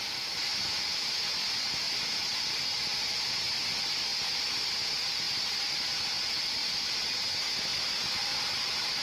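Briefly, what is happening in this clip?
Band sawmill running, its blade sawing lengthwise through a mahogany beam: a steady, high-pitched hiss and whine.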